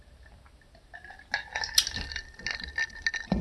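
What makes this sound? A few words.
dishes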